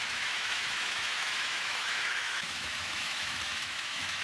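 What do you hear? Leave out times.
HO scale model trains running on track: a steady rushing hiss of small metal wheels rolling on the rails, with a faint low motor hum that shifts in pitch.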